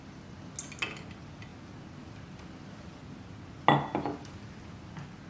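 Tableware clinking: a couple of light clicks about a second in, then a louder ringing metal-and-glass clink with two small after-knocks a little past three and a half seconds in, as the stovetop moka pot is lifted from beside the glass cup.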